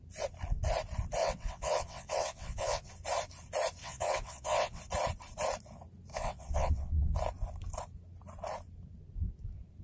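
Ginger being grated on a hand-held metal grater: quick, even rasping strokes, about three a second, then a few slower strokes between about five and a half and eight and a half seconds in.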